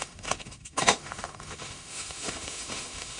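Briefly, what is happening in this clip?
Glass canister jars being handled and filled.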